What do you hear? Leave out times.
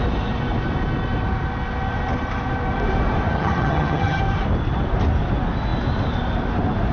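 Heavy street traffic noise with long, overlapping horn tones at several pitches.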